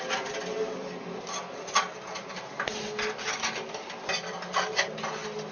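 Ceramic wall tiles being handled and pressed onto tile adhesive: irregular light clinks, taps and scrapes.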